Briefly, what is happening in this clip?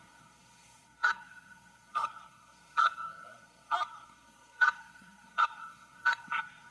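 Telephone keypad DTMF tones: about a dozen short two-tone beeps at uneven intervals, keyed in on a phone call as commands to a VoIP botnet's PBX.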